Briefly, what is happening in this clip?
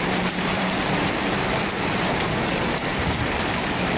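Heavy rain mixed with hail falling on the street, grass and parked cars: a dense, steady patter with no let-up.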